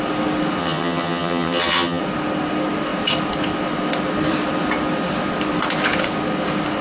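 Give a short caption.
Small metal clicks and taps, a dozen or so spread irregularly, as the linkage and small parts of a Rochester carburetor are handled and fitted by hand.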